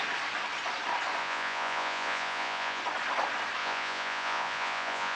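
Chicken pieces frying in hot oil in a pan, a steady sizzle with scattered small pops as they crisp.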